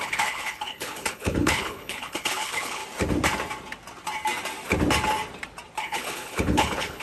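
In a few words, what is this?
stamping press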